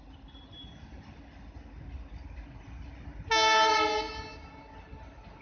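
Indian Railways Alco diesel locomotive sounding its horn: one short, loud blast about three and a half seconds in that cuts in suddenly and fades over a second, over the low rumble of the train running.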